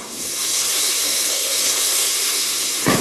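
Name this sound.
frying pan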